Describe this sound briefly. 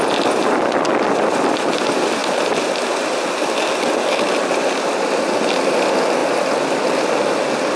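Skateboard wheels rolling over rough asphalt as a dog pulls the board.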